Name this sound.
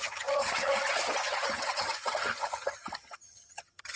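duck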